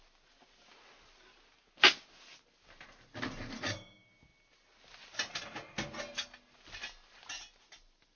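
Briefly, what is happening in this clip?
Bursts of loud rustling and crackling of fabric as a camouflage sleeping bag and tent gear are handled and packed.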